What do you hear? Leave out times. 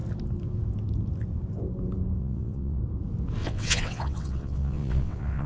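Shallow bay water sloshing and lapping under a steady low rumble.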